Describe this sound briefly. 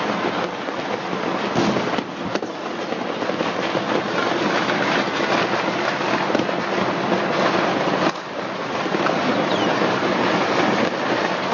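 Fireworks and firecrackers going off all over a city at once: countless bangs and crackles overlapping into one unbroken din with no pause.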